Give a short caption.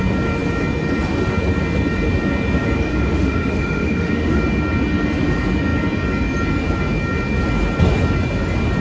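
Freight train of autorack cars rolling past at a grade crossing: a steady rumble and clatter of steel wheels on the rails.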